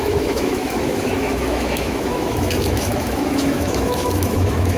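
Steady rain falling: an even hiss, with an uneven low rumble underneath.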